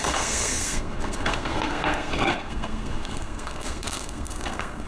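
Gloved hands working durian flesh pods loose from the spiky husk: plastic gloves rubbing and crinkling, with soft tearing and scattered small clicks.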